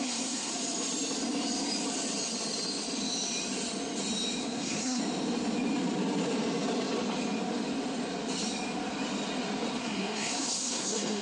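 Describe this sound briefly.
CSX double-stack container freight train rolling past close by.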